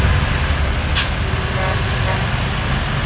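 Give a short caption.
Heavy trucks' diesel engines rumbling as they drive past one after another.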